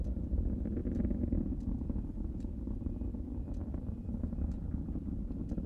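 Space Shuttle Columbia's solid rocket boosters and main engines during ascent, heard from a Kennedy Space Center viewing site several miles away: a steady, deep rumble with faint sharp crackles now and then.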